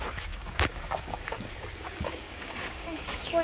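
Footsteps on a dirt and gravel trail: scattered light steps and scuffs, the sharpest about half a second in.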